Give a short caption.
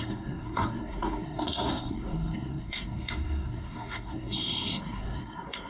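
Steel spoon tapping and scraping against a plate as chopped cucumber is scooped into a bowl.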